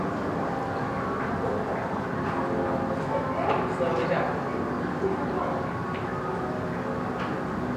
Soundscape from hostel window. Lazy sunday, ringing bells, talking, succussion of water from channel and other sound.